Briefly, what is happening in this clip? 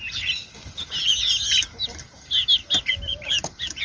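A flock of young hens chirping and trilling in short, high, overlapping calls throughout, with scattered clicks and rustles as they peck at dandelion leaves.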